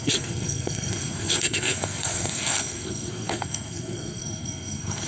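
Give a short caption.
Night insects, crickets among them, chirping steadily in a forest as a continuous high pulsing trill. A few sharp clicks and short rustles stand out.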